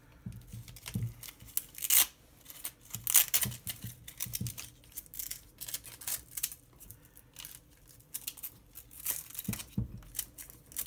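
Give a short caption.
Hook-and-loop battery strap pulled and pressed down over a stick battery pack as it is seated in an RC crawler's battery tray, with irregular rustling and sharp plastic clicks.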